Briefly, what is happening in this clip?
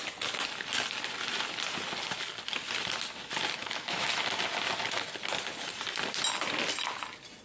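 Repotting by hand: a plastic potting-soil bag crinkling as soil is poured from it and patters into a ceramic pot, with irregular rustles and small knocks and clinks of the pot and saucer.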